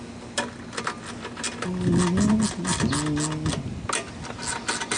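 Rapid, irregular metallic clicking and rattling of a hand tool working at the sheet-metal recoil starter housing of a Briggs and Stratton lawnmower engine, with brief wordless vocal sounds about halfway through.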